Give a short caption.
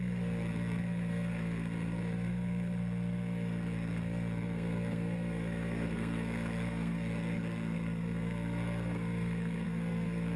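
RC airplane's motor and propeller running steadily, heard close up through the plane's onboard camera, with a hiss of air rushing past.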